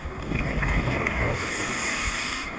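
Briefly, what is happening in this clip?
Scuba diver breathing through a regulator underwater.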